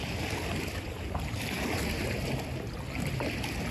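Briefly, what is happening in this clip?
Small waves on Lake Thun lapping and washing against the shore in irregular swells, with wind rumbling on the microphone.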